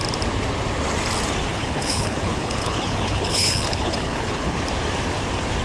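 Steady rush of fast water through a dam spillway. Over it, four short high-pitched buzzes, the last about three and a half seconds in: the drag of a 2023 Daiwa Saltiga 4000XH spinning reel slipping as a hooked fish pulls line.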